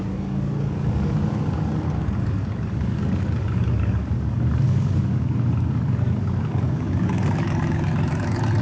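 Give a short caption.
Classic American cars driving slowly past one after another, among them a Pontiac Trans Am, a 1962 Chevrolet Impala and a Ford Model A-style hot rod coupe, their exhausts running loud.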